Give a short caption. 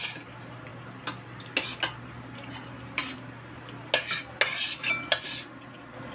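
Spoon and fork clinking and scraping on a plate while eating: irregular sharp clicks and short scrapes.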